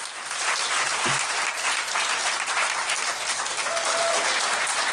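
Audience applauding: many hands clapping in a dense, steady patter that swells in over the first second.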